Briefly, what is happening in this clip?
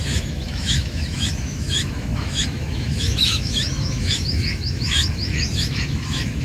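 Nestling birds cheeping in the nest, a run of many short, high chirps repeated throughout as they beg for food. Under them is a steady low background noise.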